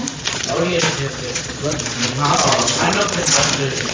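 Empanadas frying in a pan of hot oil: a steady sizzle with frequent sharp pops and crackles, under a person's voice talking.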